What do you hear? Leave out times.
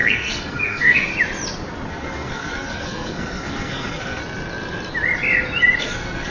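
Wild birds calling in a forest.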